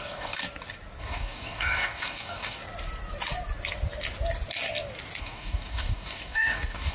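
German shepherd puppy chewing a raw chicken quarter: repeated crunches and clicks of teeth on bone and wet chewing. A couple of short chirping calls sound in the background.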